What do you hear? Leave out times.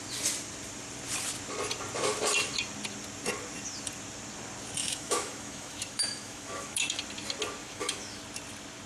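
Irregular metallic clinks and taps of a spanner working the centre nut of the cast-iron belt pulley on an old twin-cylinder air compressor pump. A steady high hiss lies underneath.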